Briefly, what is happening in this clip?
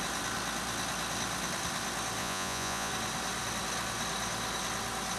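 John Deere 7720 combine's diesel engine idling steadily.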